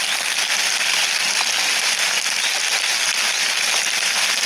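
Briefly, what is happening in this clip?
Steady rain falling on a bed of wet fallen leaves: an even hiss dotted with a dense patter of small drop ticks.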